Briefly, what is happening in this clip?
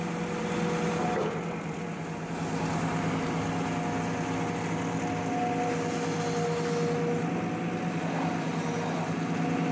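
Excavator engine running steadily under load, with a whine that comes and goes as the bucket is worked.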